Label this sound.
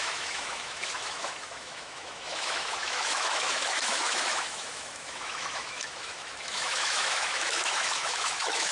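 river water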